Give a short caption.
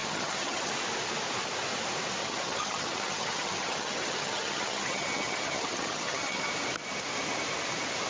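River water rushing steadily.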